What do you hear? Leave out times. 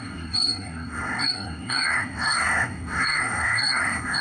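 Indian palm squirrel calling.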